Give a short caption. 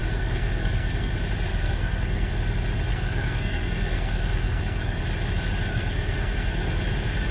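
New Holland Workmaster 25S compact tractor's three-cylinder diesel engine running steadily.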